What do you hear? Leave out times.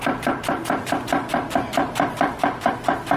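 Large kitchen knife shredding a half head of cabbage on a wooden cutting board.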